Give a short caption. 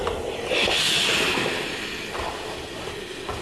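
Soft rustling and light taps of cotton fabric being pressed and handled with an iron on a mat.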